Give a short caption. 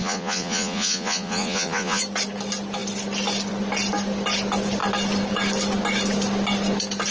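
Eating noises from two people eating chowmein noodles: a fork clinking and scraping on stainless steel plates, with chewing and slurping, as many quick irregular clicks. A steady low hum runs underneath.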